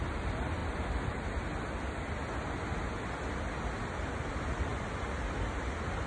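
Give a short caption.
Steady rushing of water falling at Skógafoss, a large waterfall.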